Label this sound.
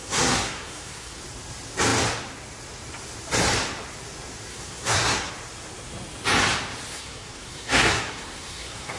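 steam locomotive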